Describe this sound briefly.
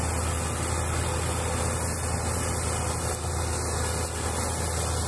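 Diesel tractor engines running steadily under heavy load.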